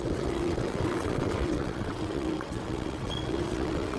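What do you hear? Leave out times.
A vehicle engine running steadily, a constant low hum over a rumbling background.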